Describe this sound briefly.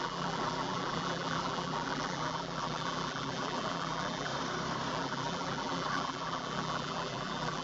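Engine of a wheat and rice reaper machine running steadily at a constant speed.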